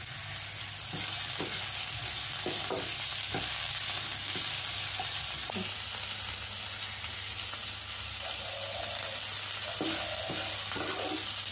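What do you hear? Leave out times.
Chopped garlic and onions sizzling in oil in a nonstick frying pan, stirred with a wooden spatula that knocks and scrapes against the pan.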